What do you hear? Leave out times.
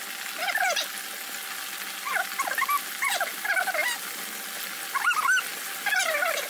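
Oil sizzling steadily as fish fries in a skillet.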